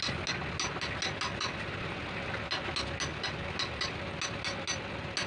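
Hammer blows on a steel punch set against the rim of a starter solenoid's metal housing: sharp ringing metal-on-metal taps about three a second, pausing briefly near the middle. A steady low engine hum runs underneath.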